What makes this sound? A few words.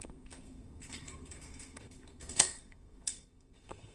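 lampholder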